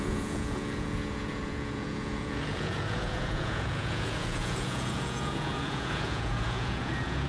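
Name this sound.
traffic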